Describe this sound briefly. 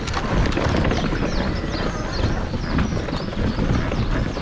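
Steady rustling and crunching of movement along a woodland path, full of small clicks, with birds chirping high above it.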